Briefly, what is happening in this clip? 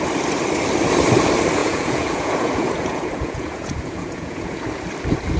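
Sea waves breaking and washing over a pebbly, rocky shore: a continuous surf wash that swells and eases.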